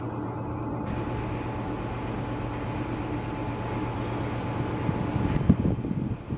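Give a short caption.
Steady mechanical hum of a train, with a low droning tone running under it.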